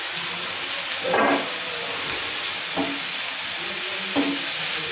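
Shredded cabbage, green capsicum and onion sizzling in oil in a non-stick frying pan while being stirred with a silicone spatula. Three short louder scrapes of the spatula stand out, the first, about one and a half seconds in, the loudest.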